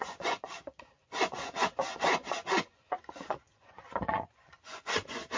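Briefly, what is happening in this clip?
Wooden frame saw cutting through a wooden board by hand.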